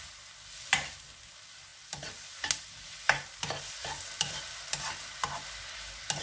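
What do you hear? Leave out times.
Sliced mushrooms with onion and garlic frying and sizzling in a nonstick wok while a plastic spatula stirs and scrapes them. The spatula knocks against the pan in frequent, irregular sharp clicks over a steady sizzle.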